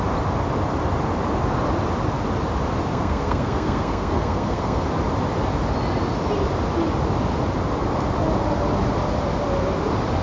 Contención Island Day 26 outer west - Walking to the sounds of Contención Island Day 26 Saturday January 30th
The Drive Westfield Drive Elmfield Road Richmond Mews
The small estate
no pavements
neat modernity
Cars pulse along the road behind me
A sparrowhawk
mobbed by a Herring Gull
circles
spins away
to drop into an old tree